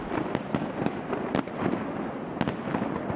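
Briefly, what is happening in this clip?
Aerial firework shells bursting over the sea in rapid, irregular succession: many sharp bangs and crackles overlapping one another.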